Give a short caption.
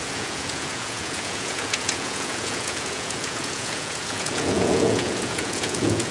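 Heavy thunderstorm rain pouring steadily.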